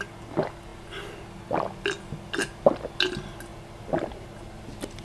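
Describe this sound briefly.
A man gulping water from a bottle close to a microphone.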